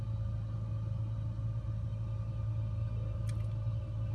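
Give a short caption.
Gas fireplace running: a steady low hum and rumble from the burner and its fan.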